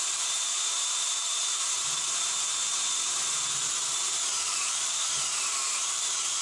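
Electric drill running steadily at high speed, boring a screw hole for a sliding shower door's center guide. Its whine drops and wavers in pitch in the last few seconds.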